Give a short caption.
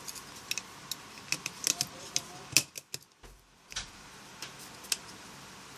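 Light plastic clicks and taps as a BlackBerry Z10's back housing is pressed down and snapped into place on the phone body, with finger handling in between; the clicks come irregularly, a few louder ones standing out.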